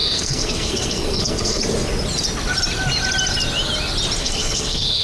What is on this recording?
Sound effects > Animals
PORTUGAL MORNING LAKE 4
BIRDSONG, NATURE